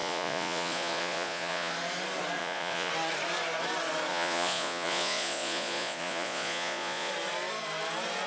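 Several 1:5 scale RC race cars lapping together, their small two-stroke petrol engines revving up and down. The engines sound as a continuous chorus of overlapping, shifting whines.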